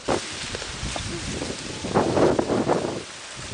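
Figs tipped from a plastic bucket into a plastic crate, starting with a sudden rattle. About two seconds in, a louder burst of rustling and knocking follows as fig-tree leaves and fruit are handled.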